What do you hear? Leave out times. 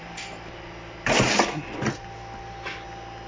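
A steady low mechanical hum.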